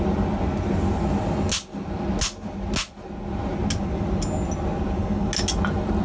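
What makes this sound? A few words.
hammer on steel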